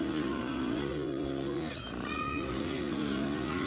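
Motorcycle engine revving up and down over and over, its pitch rising and falling several times, easing off briefly about two seconds in before revving again.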